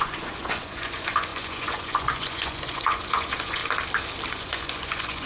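Chicken pieces frying in a pan of oil at about 350 degrees: a steady sizzle with irregular crackles and pops.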